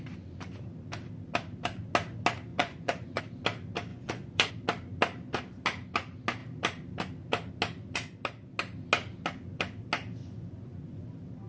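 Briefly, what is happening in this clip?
A table knife working kinetic sand in a metal tray.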